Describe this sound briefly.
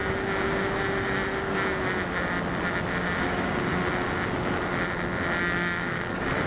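Motor and propeller of a Delta 600 RC model plane, heard from a camera mounted on the plane.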